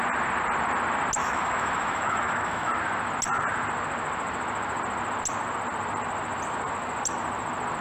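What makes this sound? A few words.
cardinal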